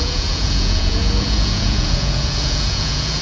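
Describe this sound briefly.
Steam traction engine in steam, a steady hiss of escaping steam with a low rumble that comes and goes.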